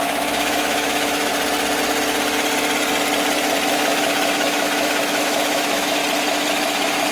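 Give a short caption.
2014 Chevrolet Silverado 1500's V6 engine idling steadily with the hood open.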